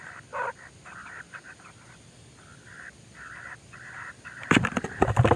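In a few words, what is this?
kingfisher chick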